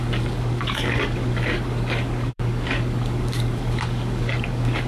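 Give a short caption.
Close eating sounds of a person eating rice and jengkol stew by hand: chewing with scattered crunches over a steady low hum.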